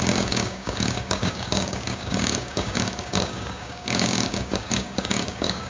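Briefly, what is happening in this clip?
Electric hand mixer running with its beaters clattering against the sides of a glass bowl as they beat thick cream cheese with sugar and orange zest.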